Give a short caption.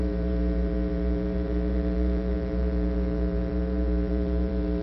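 Steady electrical mains hum in the recording: a constant low buzz with many evenly spaced overtones, unchanging throughout.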